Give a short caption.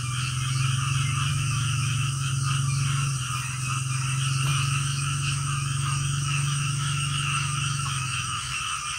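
Frogs calling in a night chorus.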